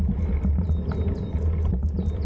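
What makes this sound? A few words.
bicycle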